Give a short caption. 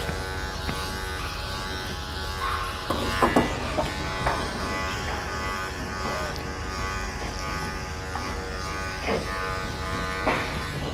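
Electric dog clipper running steadily, a faint even buzz, as it trims a Shih Tzu's head coat.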